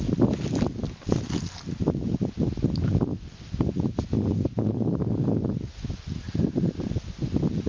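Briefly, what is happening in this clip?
Loud, low rustling and rubbing from gloved hands handling a freshly dug coin right at the microphone.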